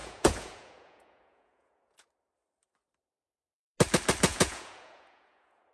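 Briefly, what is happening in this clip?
AR-15 rifle built on a LAW Tactical ARM-R upper, fired with its stock folded.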